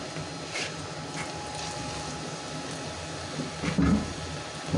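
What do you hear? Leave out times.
Gobhi pakoras (battered cauliflower) deep-frying in hot oil in a wok, a steady sizzle, with a few short clicks and soft knocks as more batter is dropped in by hand.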